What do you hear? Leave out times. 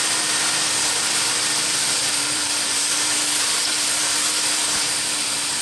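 Mytee Lite 8070 carpet extractor running steadily, its wand drawn across a carpet floor mat to suck up the cleaning water, with a steady hum under the rushing air.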